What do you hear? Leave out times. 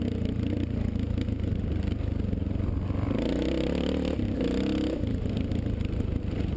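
Dirt bike engine being ridden along a trail, its revs climbing and dropping over and over with the throttle and gear changes, with a few brief lifts off the throttle.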